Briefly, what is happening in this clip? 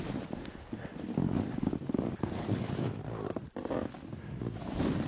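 A snowboard sliding and scraping through soft snow, heard as a rough, uneven rushing hiss, with wind buffeting the microphone.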